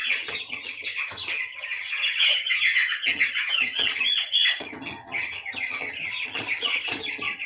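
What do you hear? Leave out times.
A pen of young broiler chickens peeping and chirping continuously, many birds at once, with a few knocks.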